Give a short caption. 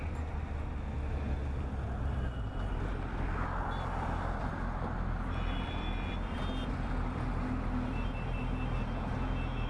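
Inline-four sport motorcycle engine running on the move, its steady note stepping up and down several times with throttle and gear changes, under heavy wind and road noise.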